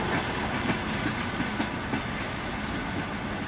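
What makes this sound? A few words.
train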